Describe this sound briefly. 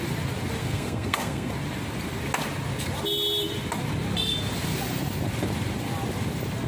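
Busy city street noise: traffic and people talking.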